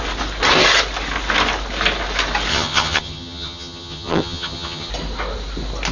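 Paper rustling and small handling knocks over a steady low hum, with one louder rustle under a second in.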